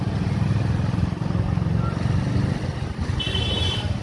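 Low, steady rumble of a moving vehicle, with wind buffeting the microphone. A brief high-pitched beep sounds about three and a half seconds in.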